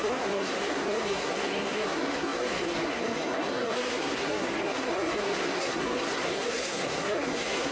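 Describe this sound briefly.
An R62A subway train entering an underground station: steady rolling rumble of the cars, with wheels clicking over rail joints and squealing on the rails.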